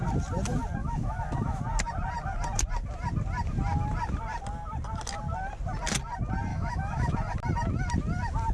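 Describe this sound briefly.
A large flock of Canada geese honking, many short overlapping calls running on without a break, over a low rumble.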